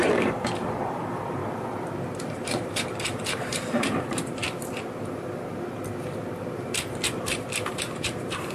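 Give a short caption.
Small screws being turned into a plastic instrument housing with a precision screwdriver.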